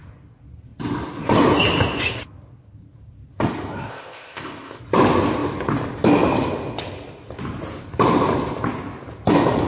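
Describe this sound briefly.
A tennis rally.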